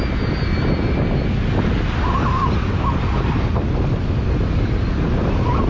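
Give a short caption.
Strong wind buffeting the microphone over the steady wash of breaking surf.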